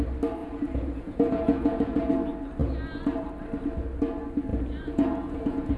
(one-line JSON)
{"title": "Katharinen-Treppe, Dortmund, Germany - onebillionrising, steps n drum...", "date": "2018-02-14 16:00:00", "description": "...starting at the St Katherine steps and walking towards the meeting point for the onebillionrising dance/ campaign / “flash mop”; enjoying the sound of steps rushing upstairs and downstairs; the sound of a drum getting closer, voices louder…\nglobal awareness of violence against women", "latitude": "51.52", "longitude": "7.46", "altitude": "87", "timezone": "Europe/Berlin"}